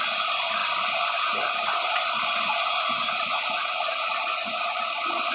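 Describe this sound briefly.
Manual metal lathe running with a shaft spinning in the chuck.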